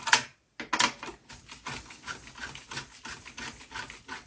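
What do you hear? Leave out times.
A screwdriver loosening the screws of a desktop PC's CPU heatsink gives irregular sharp clicks and small metal taps, with brief pauses between bursts.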